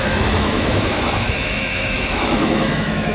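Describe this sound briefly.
Electric buffer running steadily as it polishes the gel coat of a fiberglass glider, with an even whirr and a constant low hum.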